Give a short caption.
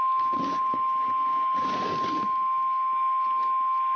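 Kaito Voyager Pro weather alert radio sounding the NOAA Weather Radio 1050 Hz warning alarm tone through its speaker: one loud, steady, unbroken tone announcing that a warning message follows.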